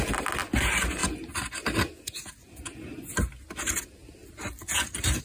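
Hands working at a ribbed black plastic panel: scattered light scrapes, rubs and small clicks, with a few sharper taps, as a part is worked into place in the panel.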